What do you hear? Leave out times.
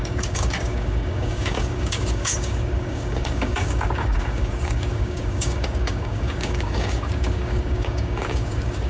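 Blue-and-gold macaw nibbling and working a thin string with its beak.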